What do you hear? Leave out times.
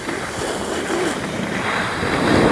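Skis sliding and scraping over groomed snow while skiing downhill, mixed with wind rushing over the microphone.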